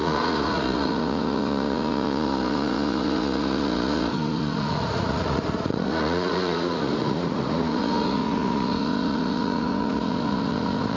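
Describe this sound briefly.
Yamaha WR250R's single-cylinder engine heard from the rider's helmet while riding, the revs rising and falling through the gears.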